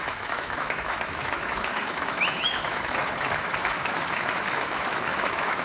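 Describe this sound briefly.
Audience applauding steadily, many hands clapping at once.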